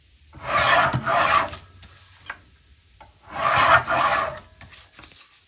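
Paper trimmer's cutting head pushed along its steel rails, slicing through a printed card sheet with a rasping sound, two strokes of about a second each, then a fainter shorter one near the end.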